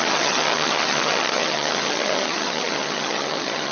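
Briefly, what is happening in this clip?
Fast mountain stream rushing over rocks.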